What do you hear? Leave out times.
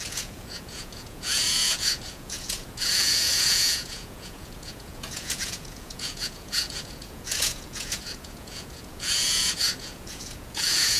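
LEGO Mindstorms NXT Rubik's cube solving robot at work.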